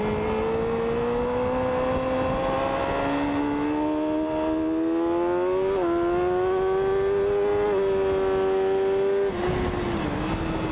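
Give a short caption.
Racing motorcycle engine heard from the bike itself at racing pace.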